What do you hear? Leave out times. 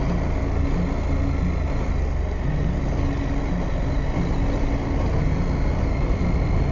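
KTM 890 Adventure's parallel-twin engine running steadily under way on a rocky dirt track, with wind and road noise over it.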